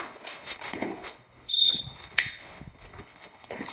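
Interior door being opened by its knob: a short high squeak, then a sharp latch click just after the two-second mark, among a few soft handling knocks.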